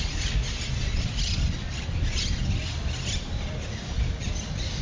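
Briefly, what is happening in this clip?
Outdoor street ambience: a steady low rumble, with several short, scattered bird squawks.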